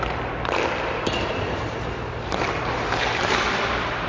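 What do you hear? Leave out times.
Several ice hockey shots echoing in an empty indoor arena: sharp cracks of the stick striking the puck and the puck hitting the boards, each ringing out in the rink's reverberation.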